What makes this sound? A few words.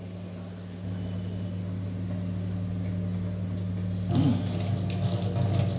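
running water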